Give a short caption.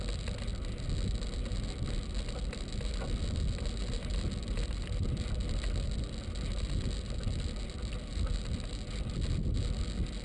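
Bicycle ride heard through a bike-mounted camera: steady wind buffeting and low road rumble.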